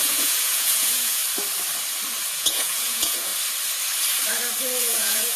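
Potato chunks tipped into hot oil and fried onions in a steel kadai, setting off a sizzle. A steel spatula then stirs them, with two sharp clacks of metal on the pan about three seconds in.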